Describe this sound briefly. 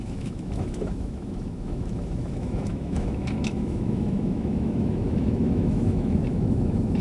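Car engine and tyre noise heard from inside the cabin while driving, a steady low rumble with a few brief faint knocks.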